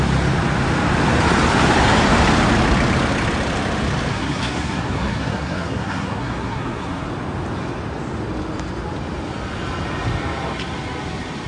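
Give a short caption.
Road traffic on the adjacent street: a steady low engine hum.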